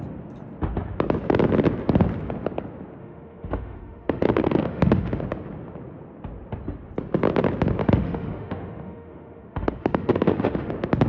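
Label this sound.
fireworks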